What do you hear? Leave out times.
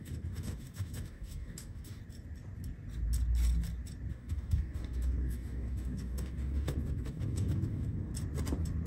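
Metal chopstick poking and scraping through gritty bonsai soil, working it in among the roots: faint scratching with many small clicks of grit.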